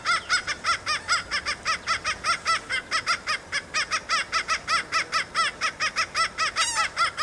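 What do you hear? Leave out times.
A male laughing gull gives its copulation call while mounted on the female.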